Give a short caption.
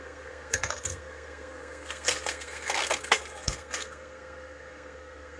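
Brass 6mm AR rifle cases clinking and rattling as they drop through an automatic case feeder and annealer.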